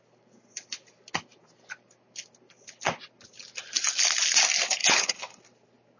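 Trading cards being handled: scattered sharp clicks and taps of card stock, then about a second and a half of crackling rustle around three and a half seconds in, ending with a sharp snap.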